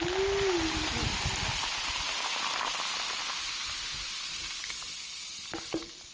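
Cheerwine Zero cherry soda fizzing over ice in a tall tumbler, a crackling hiss that slowly fades as the bubbles settle. Two light clicks near the end.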